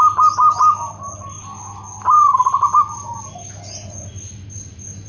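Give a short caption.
Zebra dove (perkutut) cooing.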